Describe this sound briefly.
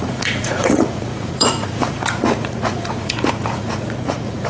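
Close-up chewing and biting of chicken curry and rice eaten by hand: wet mouth smacks and crunching, with short sharp clicks scattered throughout, over a steady low hum.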